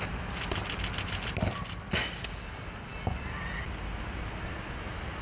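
A football being juggled: four sharp thuds as the ball is struck, the second one much the loudest, over steady outdoor background noise.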